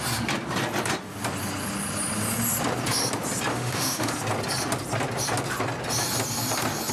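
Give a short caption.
CCC/Heil 5000 rear-loader garbage truck running, its engine and hydraulic packer giving a steady hum with a whine that comes and goes.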